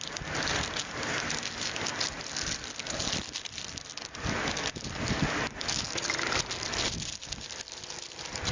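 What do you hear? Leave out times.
Hands handling tape and plastic: electrical tape pulled off the roll and snipped with scissors around a sample bottle's lid, and a plastic bag crinkling as the bottle is wrapped, with scattered small clicks and knocks.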